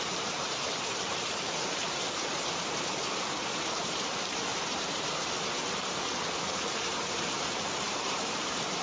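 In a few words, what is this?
rain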